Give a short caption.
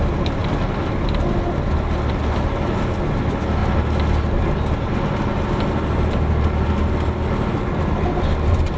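Detroit Diesel Series 60 inline-six diesel of an MCI D4500 coach running, heard inside the passenger cabin as a steady low drone that shifts pitch a little now and then.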